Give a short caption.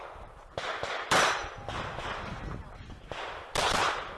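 Handgun fired rapidly at the shooter's own position, dozens of shots mostly in quick pairs, with a few short pauses between strings.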